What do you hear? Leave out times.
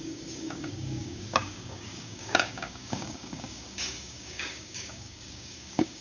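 Light, scattered clicks and knocks of screwdrivers and a plastic grease tub being handled and set down on a plastic wicker chair, about half a dozen in all.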